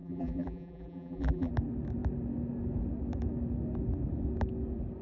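Cabin noise of an Airbus A321neo with its Pratt & Whitney PW1100G geared turbofan engines running: a steady low rumble with a steady hum, broken by a scatter of short sharp clicks and ticks.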